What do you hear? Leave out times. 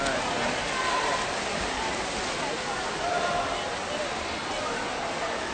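Spectators shouting and cheering over the splashing of backstroke swimmers.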